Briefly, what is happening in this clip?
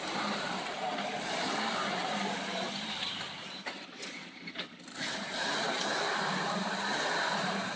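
Off-road 4x4's engine revving hard under load as it climbs a steep muddy bank.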